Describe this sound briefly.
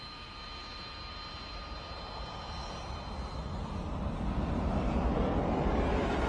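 F-15 fighter jet's engines: a steady high turbine whine.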